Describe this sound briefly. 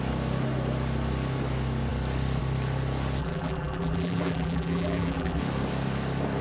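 Outboard motor of a small fishing skiff running at a steady speed, a constant even drone, with the hush of water along the hull.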